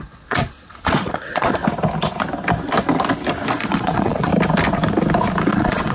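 Hand-cranked Stampin' Up! Cut & Emboss die-cutting machine: a few separate clicks as the plate sandwich is set in, then from about a second and a half in a continuous run of fine clicking and rattling as the crank turns and the plates roll through to die-cut an egg shape from paper.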